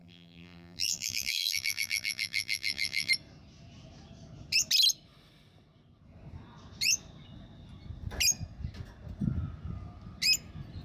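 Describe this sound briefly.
Budgerigars chirping.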